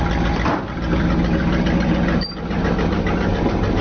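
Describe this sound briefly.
1968 Ford F600 dump truck's gasoline engine idling steadily.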